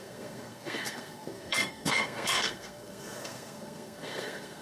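Three sharp metal clanks in quick succession about one and a half seconds in, each with a brief ringing note: metal gym equipment knocked or handled.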